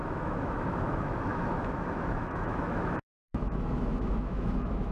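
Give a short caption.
Steady car road noise heard from inside a moving car: engine and tyres rumbling.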